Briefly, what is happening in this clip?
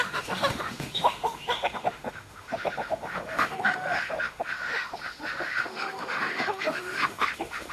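A mixed flock of chickens and ducks calling, many overlapping clucks and quacks.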